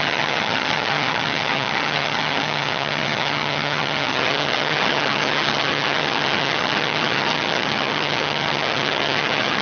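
Steady rain falling on a wet wooden deck and garden plants: an even hiss of drops that neither builds nor lets up.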